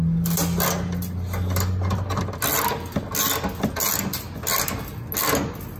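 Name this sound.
ratchet wrench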